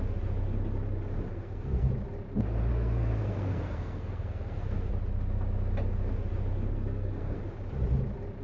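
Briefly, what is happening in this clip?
Heavy diesel earthmoving machinery running steadily.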